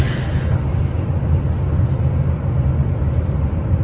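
Steady low rumble of background noise with no speech, a constant hum concentrated in the bass and a brief soft hiss right at the start.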